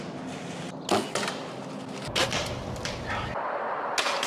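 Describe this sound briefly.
Bow shots at whitetail deer.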